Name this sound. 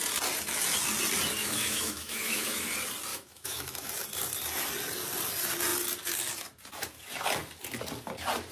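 masking tape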